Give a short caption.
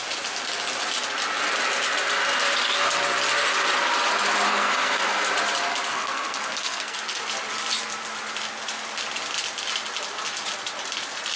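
Oil sizzling steadily in a cast-iron takoyaki pan as the batter balls fry, with a few sharp clicks.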